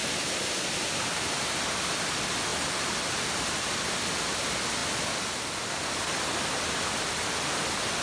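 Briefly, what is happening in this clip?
Steady, even rush of water running over rock slabs on the way up to a forest waterfall.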